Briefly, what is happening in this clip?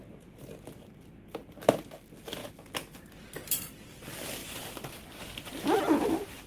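Clear plastic stretch wrap being pulled off a cardboard box and crumpled, crinkling and tearing.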